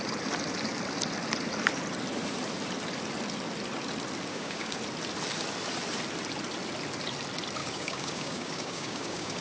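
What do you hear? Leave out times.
Water from a spring running down a small rocky rivulet in a steady trickle.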